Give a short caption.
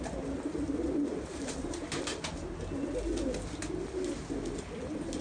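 Domestic pigeons cooing steadily, many birds at once, with several short bursts of wing flapping.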